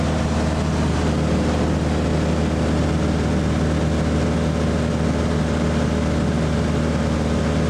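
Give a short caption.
Aircraft engine noise heard inside the cabin in flight: a steady hum with several held low tones over a rushing hiss.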